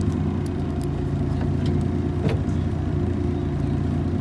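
Car engine idling steadily, an even low drone, with a single light click about halfway through.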